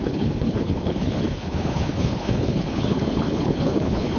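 A motor yacht's engines running as it motors past close by: a steady low-pitched noise.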